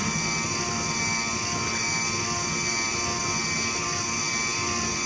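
A small electric motor whirring steadily: an even hum made of several fixed tones over a light hiss, with no change in speed.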